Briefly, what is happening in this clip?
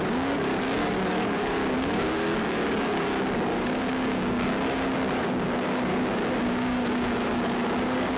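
Traxxas Slash 2WD RC truck's electric motor and drivetrain whining at a steady pitch as it drives, heard from its on-board camera over a constant noisy rush.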